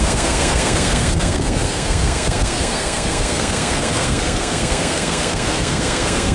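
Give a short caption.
Tornado winds of about 70 mph carrying sand and dirt past a vehicle: a loud, steady rush of wind with heavy wind noise on the microphone.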